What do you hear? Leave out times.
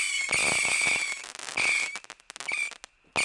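Whistling fireworks (Heuler) going off in a fast series.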